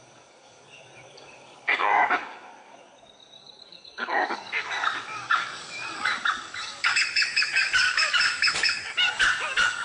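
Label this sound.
dhole pack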